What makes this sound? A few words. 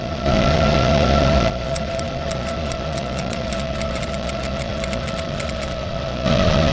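FPV drone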